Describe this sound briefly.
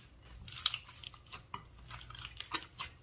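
Clear slime being kneaded and pressed by hand, with irregular sticky clicks and pops, over a steady low hum.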